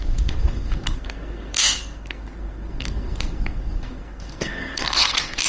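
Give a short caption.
1911-style airsoft pistol firing single shots, about a dozen sharp cracks at irregular intervals in a small room, with a dull low thump or two between them.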